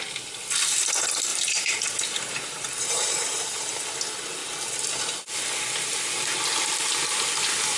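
Bread-wrapped potato rolls deep-frying in oil in a kadai. A burst of crackling sizzle comes as they go into the oil about a second in, then it settles into a steady bubbling sizzle.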